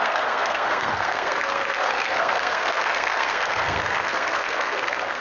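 Audience applauding steadily in response to a stand-up joke, easing slightly near the end.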